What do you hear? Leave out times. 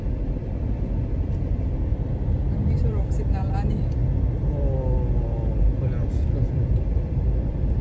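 Steady low rumble of engine and road noise heard from inside a moving car.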